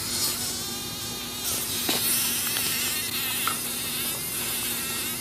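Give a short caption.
A fly caught in a spider's web buzzing its wings in fits as it struggles, the buzz wavering in pitch.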